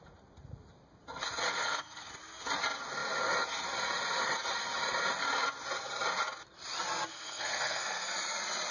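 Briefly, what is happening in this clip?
Cordless drill spinning a wire brush against an aluminum snow shovel blade, scrubbing off rust around the rivet hole to prepare the metal for brazing.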